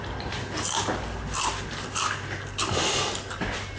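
A person chewing and biting food close to the microphone: a string of short, faint crunches and mouth clicks.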